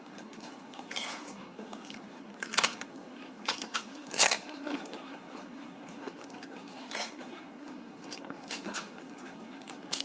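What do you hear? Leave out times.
Crisp fried puri shells of fuchka cracking as they are broken open and bitten, with crunching and chewing.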